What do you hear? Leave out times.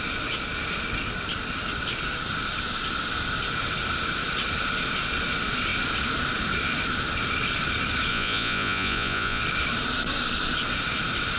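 Steady wind and road rush on a camera riding on a moving bicycle.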